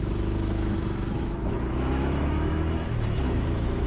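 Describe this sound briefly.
Honda Super Cub C125's single-cylinder 125 cc engine and exhaust while riding, its pitch rising again and again as it accelerates through the gears.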